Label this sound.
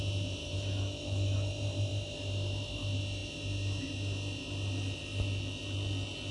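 hum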